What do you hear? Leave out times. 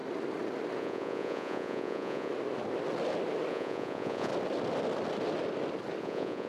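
Honda NC700X's parallel-twin engine running steadily under way, with wind and road noise on the bike-mounted camera.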